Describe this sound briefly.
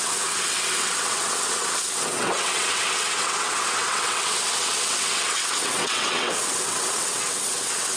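Laguna FC fiber laser cutting stainless steel sheet: a steady hiss of the cutting head's assist gas jet through the cut, with a few brief bursts along the way.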